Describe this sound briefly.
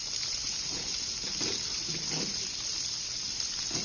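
Steady rush of flowing water, with scattered low knocks and scrapes from a polar bear working at a plastic polytank and its food on concrete steps.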